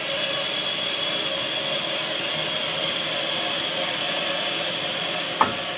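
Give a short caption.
Bulleid West Country class light Pacific steam locomotive standing at rest, giving off a steady hiss of steam with a constant hum.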